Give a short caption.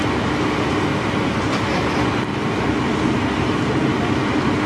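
Heavy lifting crane's machinery running steadily, an even mechanical drone with a constant hum, as the crane holds the wreck's hull up out of the water.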